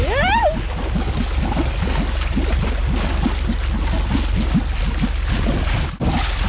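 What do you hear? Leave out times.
Steady wind and water noise aboard a sailboat under way, over a constant low drone.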